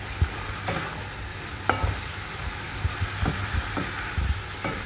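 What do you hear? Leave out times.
Wooden spatula stirring taro stolons and shrimp around a frying pan over a steady sizzle of hot oil.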